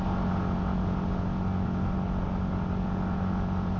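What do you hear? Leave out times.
Motor scooter engine running at a steady speed while riding, an even drone that holds the same pitch throughout.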